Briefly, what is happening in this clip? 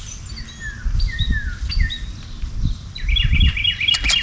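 Songbirds chirping: repeated short, downslurred notes.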